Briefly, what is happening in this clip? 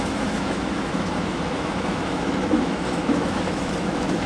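Large hydraulic excavator at demolition work: a steady diesel engine, with crunching and crashing of broken concrete and rubble.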